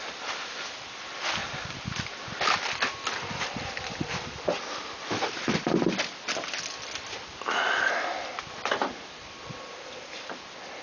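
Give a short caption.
Footsteps crunching irregularly through dry fallen leaves, with scattered clicks and rustles.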